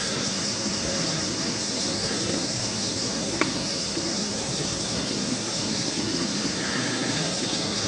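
Steady outdoor wind noise with a low rush like distant surf. A faint high trill and a few light clicks come near the end.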